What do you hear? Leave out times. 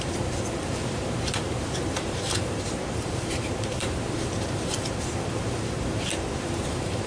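Cardboard game cards handled one at a time off a small pile on a wooden table.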